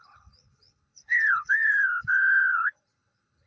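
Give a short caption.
Ringneck parakeet whistling and chirping in quick rising and falling glides.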